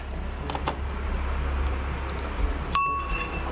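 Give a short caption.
Metal spoon and fork clinking and scraping against a plate and bowl while eating.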